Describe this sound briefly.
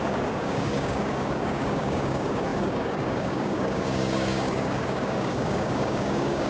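Motorcycle engine running at speed under heavy wind rush over the microphone.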